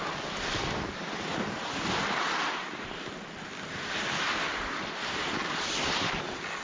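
Skis scraping across packed snow in a series of short turns, the hiss swelling with each turn about every second or two, with wind rushing over the camera's microphone.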